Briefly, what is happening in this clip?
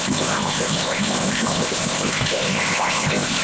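Shallow forest stream trickling and splashing over stones and leaf litter in a steady rush.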